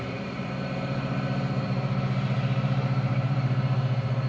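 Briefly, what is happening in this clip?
Steady low hum of a car idling, heard from inside the cabin, while a freight train of loaded grain hopper cars rolls past at the crossing, the level slowly swelling and easing.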